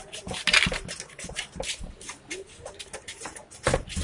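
Dust being brushed off the glass top and coil area of an opened induction cooktop: quick, irregular scratchy strokes, with a louder low bump of handling near the end.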